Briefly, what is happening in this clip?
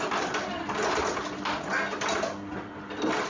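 Ice cubes clattering and a plastic bag crinkling as ice is piled on top of slime in baggies, with a few sharper knocks and a faint steady hum underneath.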